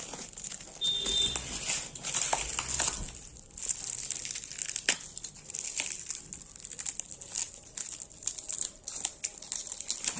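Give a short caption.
Plastic wrapping and shredded foil packing filler crinkling as they are handled, in dense irregular bursts.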